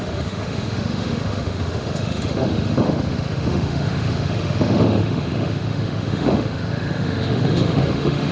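Motorcycle engine running steadily while riding at low speed, with a few brief swells in the sound.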